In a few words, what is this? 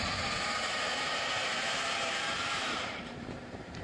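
machine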